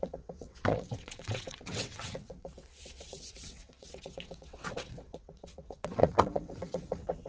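Handling noise from a Kärcher wet-and-dry vacuum cleaner, with its motor off: a run of small clicks, rubs and knocks as the hose is moved and the lid is taken hold of, with a louder knock about five and a half seconds in.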